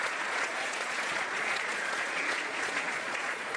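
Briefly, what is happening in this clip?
Large audience applauding steadily, with dense overlapping claps.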